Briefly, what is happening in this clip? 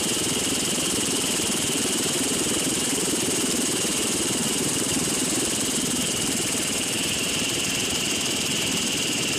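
Steady drone of an aircraft in flight, heard from inside its cabin: engine and airflow noise with a high whine on top, unchanging throughout.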